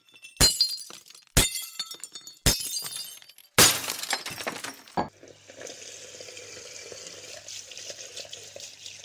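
Four sharp crashes about a second apart, each with a bright ringing tail, then a steady rushing hiss like running water from about five seconds in.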